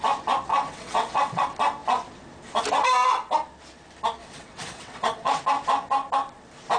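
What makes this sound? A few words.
chicken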